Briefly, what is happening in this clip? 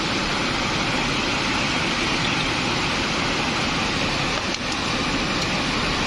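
Shallow river water rushing over rocks in small rapids.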